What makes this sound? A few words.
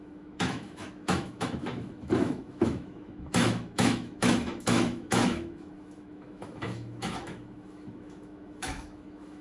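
MIG welder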